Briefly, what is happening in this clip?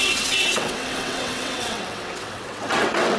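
Cardboard box rubbing and scraping as it is slid off polystyrene foam packing blocks.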